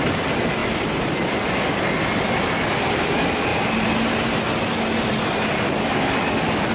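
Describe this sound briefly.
Kawasaki Ninja 250 motorcycle engine heard onboard while riding, under a steady rush of wind noise.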